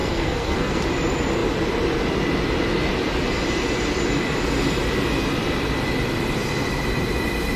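Electric commuter train running along the tracks at a station: a steady rumble with a thin, high whine running through it.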